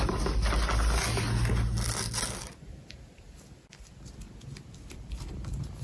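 Paper mailer bag rustling and tearing as it is opened, busy for about three seconds, then dropping to faint, scattered light rustles.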